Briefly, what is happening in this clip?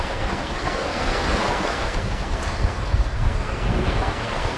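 Rain and wind at a jetty.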